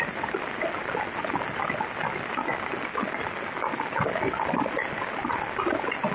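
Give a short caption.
Rain falling.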